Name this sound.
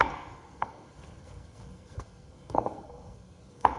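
knife chopping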